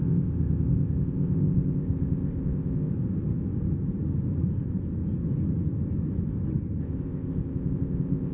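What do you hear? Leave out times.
Steady cabin noise inside an Airbus A321 shortly after take-off: the low, even rumble of its jet engines and the airflow over the fuselage.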